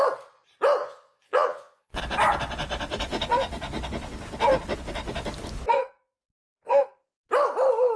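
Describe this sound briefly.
Dogs barking aggressively over and over, mostly short sharp barks in quick runs, with a few longer barks that bend in pitch. The background hiss cuts in and out abruptly where separate recordings are joined.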